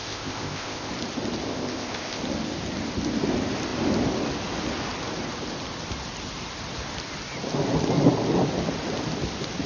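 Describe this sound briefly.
Thunderstorm: heavy rain falling steadily.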